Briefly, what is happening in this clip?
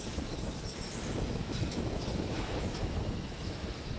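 2D CNC wire bending machine feeding and bending steel wire: a steady mechanical din with a few sharp clicks.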